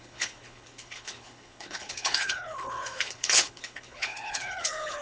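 Feral mother cat giving two long, drawn-out yowls, each sliding down in pitch, the second rising first and then levelling off near the end: a defensive warning call. A sharp tap falls between the two yowls.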